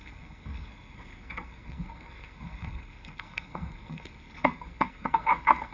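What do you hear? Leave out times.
Choppy river water lapping against a race boat's hull.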